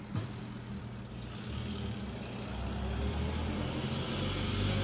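A vehicle engine running steadily, with a short click near the start and growing louder from about two seconds in.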